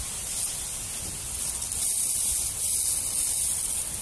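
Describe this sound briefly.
Spiced broth cooking in a wok over a portable gas stove gives a steady high hiss that swells now and then. A few soft plops and knocks come as raw monitor lizard meat pieces are dropped in.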